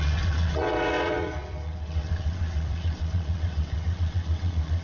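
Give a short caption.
CSX freight train with a GE CW40-9 and an EMD SD70AC diesel locomotive rumbling past, the engines' low throb over the rolling of the cars.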